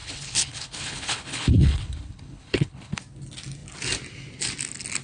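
Plastic bags and gift wrapping crinkling and rustling as they are handled, with one dull thump about one and a half seconds in.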